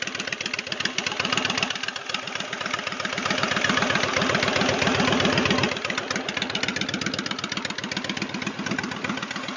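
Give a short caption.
Yamaha V-Star 1100's air-cooled V-twin running through its exhaust pipes.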